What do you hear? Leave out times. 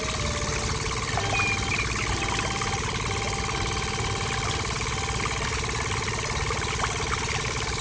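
Miniature model engine running steadily with a low chug, belt-driving a toy water pump, over a small stream of water pouring into a pond.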